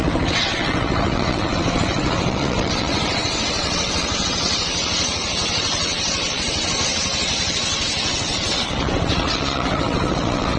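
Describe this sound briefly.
Large blade of a homemade engine-driven circular saw bench spinning and sawing lengthwise through a log, over the steady drone of the driving engine. The sound changes abruptly a few times.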